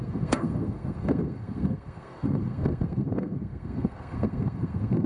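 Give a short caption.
Wind buffeting the microphone, broken by a few sharp clicks of an 8 iron striking golf balls off turf.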